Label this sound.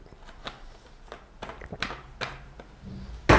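handling noise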